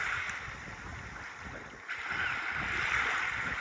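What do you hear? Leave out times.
Sea surf washing up a sandy beach.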